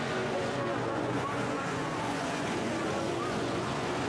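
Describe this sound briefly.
Several IMCA Modified race cars' V8 engines running together at a steady, low speed, the pitch drifting slowly up and down with no hard acceleration, as when the field circles under a caution.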